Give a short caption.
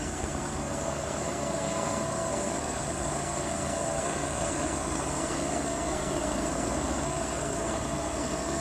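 Steady drone of a single-drum vibratory soil compactor's engine and vibrating drum, heard through window glass, with a steady high-pitched buzz over it.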